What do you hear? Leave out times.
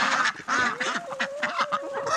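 A mixed flock of chickens, ducks and a goose calling together: hens clucking throughout.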